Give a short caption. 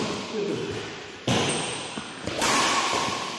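Badminton rackets hitting the shuttlecock in a rally.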